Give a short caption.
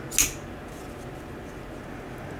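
Civivi Vision FG folding knife flicked open.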